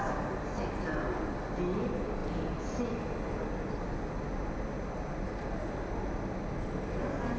Train departure/arrival annoucement, said by the pre-recorded official voice of the SBB (Swiss national railway company) in the French-speaking part of Switzerland.